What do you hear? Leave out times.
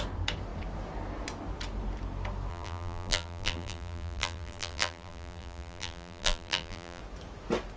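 Ratchet torque wrench clicking in sharp, irregularly spaced ticks, some in quick pairs, as the crankcase bolts of a Triumph Trident T150V engine are pulled up to 12 foot-pounds one after another.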